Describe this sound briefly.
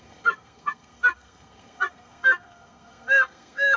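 Minelab CTX 3030 metal detector sounding a run of short target beeps that bend in pitch as the coil sweeps back and forth over a buried target, which the detectorist takes for a coin.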